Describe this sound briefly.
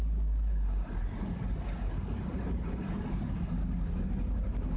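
Engine and road noise of a moving route bus heard inside its passenger cabin.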